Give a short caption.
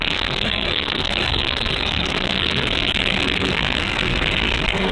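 Multiplex EasyStar RC model plane in flight, heard from on board: a loud, steady rush of airflow mixed with the buzz of its electric pusher motor and propeller, with slow sweeping shifts in tone as it banks and turns.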